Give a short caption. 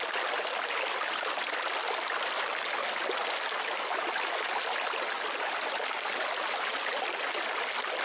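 Flowing stream water, a steady, even rush that does not change.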